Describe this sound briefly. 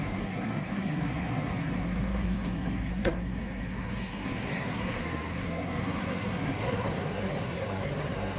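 Engine of a vehicle running steadily while driving over rough cleared ground.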